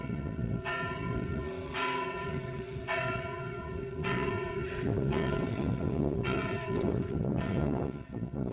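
The two middle bells of Strängnäs Cathedral, tuned to D and F, swinging and striking in turn at about a stroke a second, their tones overlapping in a continuous ringing hum with a brief lull around eight seconds in. This is helgmålsringning, the Saturday-evening ringing that announces the coming holy day.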